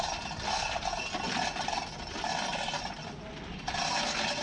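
A machine running with a drone that comes and goes every half second or so, over rattling and scraping of metal chain being handled.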